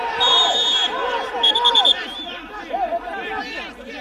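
Referee's whistle blown for a foul: one long blast about half a second in, then a quick run of four short pips, over many men shouting over one another.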